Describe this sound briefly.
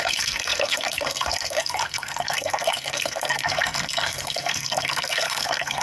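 Wet apple mash for homemade apple vinegar being squeezed by hand in a plastic mesh strainer, with liquid splashing and dripping through into the tub below.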